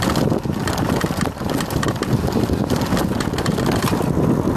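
Wind buffeting the microphone over a constant clatter of small knocks and rattles from riding across bumpy grass.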